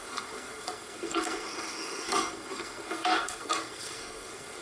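Scattered light clicks and taps, about seven of them at uneven intervals, of a screwdriver working screws back into the spot welder's sheet-metal case.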